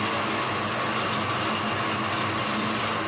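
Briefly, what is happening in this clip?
Metal-turning lathe running steadily, its spindle turning a metal workpiece in the chuck, a loud, even machine hum with a thin high whine that comes and goes.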